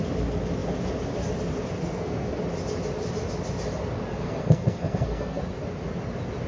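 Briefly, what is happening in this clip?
Passenger train running along the track, heard from an open coach doorway: a steady rumble of wheels on rails.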